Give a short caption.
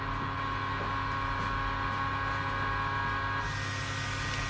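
Vacuum pump running with a steady, even hum as it draws down the vacuum bag over a resin-infusion layup.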